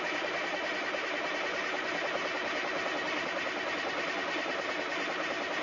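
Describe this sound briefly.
The 5-ton 6x6 army truck's engine cranking on its starter in a fast, even rhythm without catching: the emergency stop cable is pulled out, so the engine gets no fuel and will not start.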